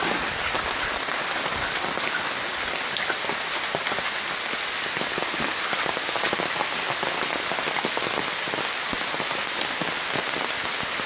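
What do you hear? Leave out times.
Steady rain falling.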